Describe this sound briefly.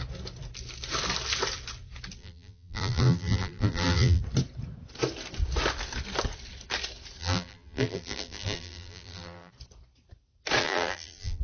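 Metal costume jewelry (chains, bangles and rings) clinking and jangling in irregular bursts as hands rummage through and sort a tangled pile of it.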